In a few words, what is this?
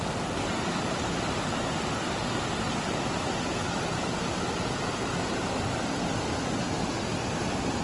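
river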